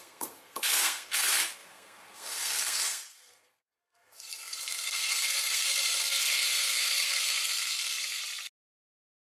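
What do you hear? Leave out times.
Curry leaves frying in hot oil in a pan. It starts with a run of sharp crackles and pops.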